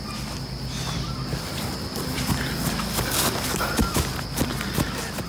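Footsteps on grass and light knocks from a handheld phone being carried while walking, with a couple of sharper taps about three and a half seconds in. A steady high-pitched hum runs underneath.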